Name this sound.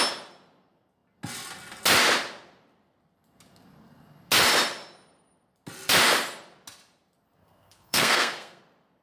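revolver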